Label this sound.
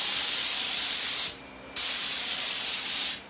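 spray gun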